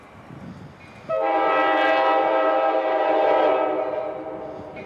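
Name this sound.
passenger train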